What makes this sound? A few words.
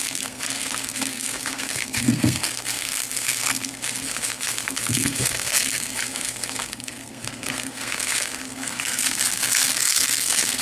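bubble wrap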